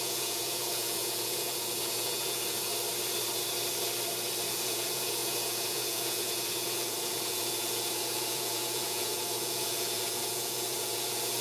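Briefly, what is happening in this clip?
Grizzly G0602 lathe, converted to CNC, running steadily as its tool turns a part under program control. The sound is an even machine hum with several steady tones over a hiss.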